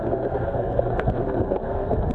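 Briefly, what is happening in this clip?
Pool water heard underwater: a steady, muffled rushing churn with many small clicks and bubbling as swimmers in fins move about close to the microphone.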